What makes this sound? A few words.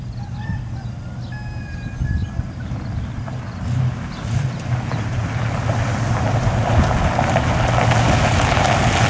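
pickup truck exhaust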